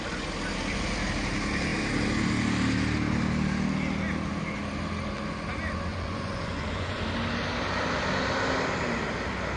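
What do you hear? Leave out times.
Road traffic passing close by: car and motorcycle engines come and go, their pitch rising and falling as each one passes, over a steady low rumble.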